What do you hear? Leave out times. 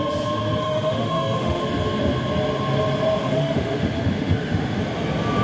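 ScotRail Class 385 electric multiple unit pulling out of a station, a whine of several steady tones over a rumble, some tones rising slightly as it gathers speed and the whole sound growing louder as it draws away past the platform.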